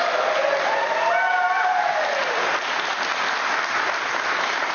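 A church congregation applauding, a steady wash of many hands clapping.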